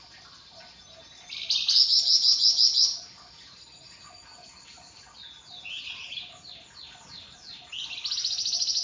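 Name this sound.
songbird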